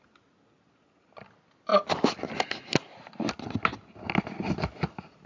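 A quick, irregular run of sharp clicks and crackles, starting about one and a half seconds in and lasting nearly four seconds before cutting off.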